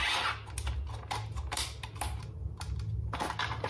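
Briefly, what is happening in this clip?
Hands handling a plastic toy remote-control tank and its cardboard box: scattered clicks, knocks and rattles of hard plastic.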